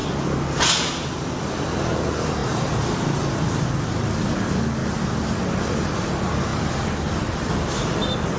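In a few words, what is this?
road traffic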